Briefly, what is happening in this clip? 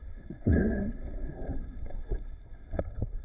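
Muffled underwater noise.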